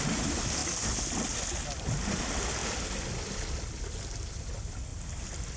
Close-up recording of waves at high tide late at night.
9 August, 23:06